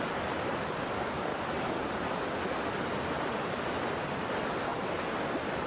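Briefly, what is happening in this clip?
Small waterfall, white water rushing over and between boulders in a steady, even roar with no breaks.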